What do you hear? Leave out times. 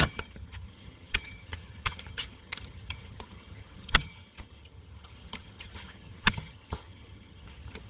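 Knife chopping barracuda on a block: irregular sharp chops, some with a short metallic ring from the blade.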